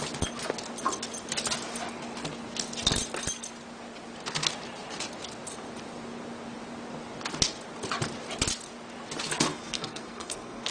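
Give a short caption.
Pembroke Welsh corgi puppy scrambling after a feather wand toy: irregular clusters of short jingles and scuffles from its collar tags and paws on the carpet.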